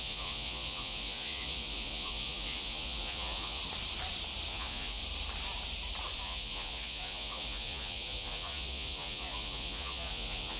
Many elderly people doing exercise in the park, Bird calls, Cicadas cry, Traffic Sound